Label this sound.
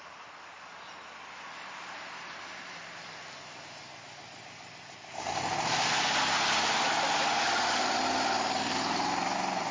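car engine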